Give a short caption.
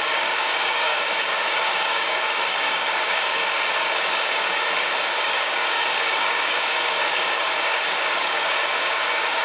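Handheld gas torch burning with a steady hiss, its flame held on a padlock's steel shackle to heat it.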